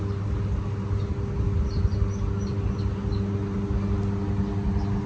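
A steady low hum holding one pitch, with a few faint, short, high chirps about one and a half to three seconds in.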